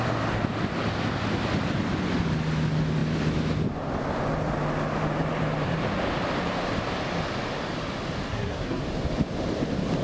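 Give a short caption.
Heavy surf breaking, with wind buffeting the microphone.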